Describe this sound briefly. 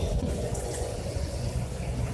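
Garden hose spraying water, a faint hiss over a low rumble.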